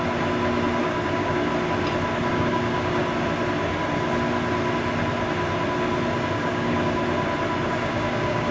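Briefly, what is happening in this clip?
Monarch metal lathe running steadily with the spindle turning and no cut being taken.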